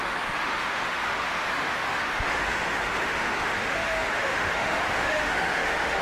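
A large audience applauding, a dense steady clapping, heard on a 1941 newsreel soundtrack; it cuts off suddenly near the end.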